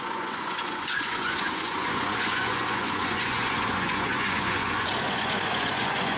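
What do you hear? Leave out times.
Kubota M6040SU tractor's diesel engine running steadily under load as it pulls a mounted disc plough through the field.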